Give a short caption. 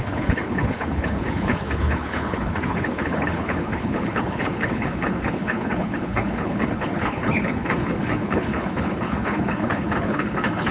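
Hitachi tracked excavator's diesel engine running steadily, with a fast, even clatter through most of the stretch, over the rush of flowing river water.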